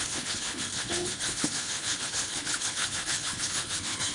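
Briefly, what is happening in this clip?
Rice grains being rubbed and swirled by hand against the inside of a bowl: a steady, fast scraping rustle.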